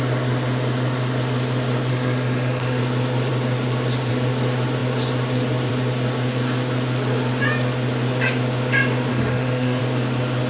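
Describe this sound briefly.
Steady low hum throughout.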